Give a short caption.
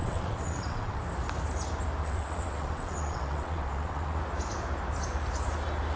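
Short, high bird chirps scattered over a steady low rumble of wind noise, with soft footsteps along a sandy pine-forest trail.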